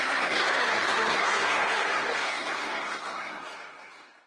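Audience applauding, dying away and stopping shortly before the end.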